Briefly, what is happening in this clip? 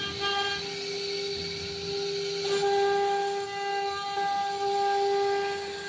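CNC router spindle running with a steady high whine as its bit carves grooves into a wooden board. The cutting noise swells and dips as the bit moves along the lines.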